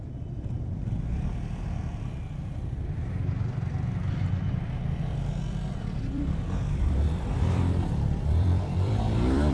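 Motorcycle engine running under way, revved up and down several times from about seven and a half seconds in, with the rumble growing louder toward the end.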